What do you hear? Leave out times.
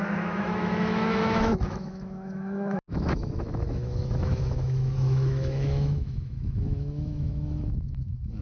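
Rally cars at full throttle on a gravel stage, engines revving high, their pitch stepping and dropping with gear changes and as they pass. The sound comes as a string of short clips joined by abrupt cuts.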